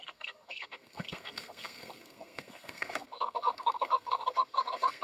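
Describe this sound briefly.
Chukar partridges calling in long runs of rapid, repeated clucking notes, with scattered single notes between the runs.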